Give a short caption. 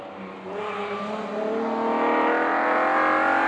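Historic rally cars at full throttle on a tarmac stage, one after another, engines revving hard up through the gears. Each climb in pitch ends in a sharp drop at an upshift, several times over.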